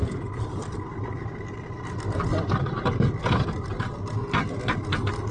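A boat engine idling steadily, with a few sharp clicks and knocks in the second half.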